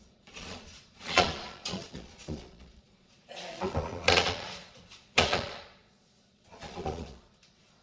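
A series of knocks and bangs, about five in seven seconds, some with a short ring after them.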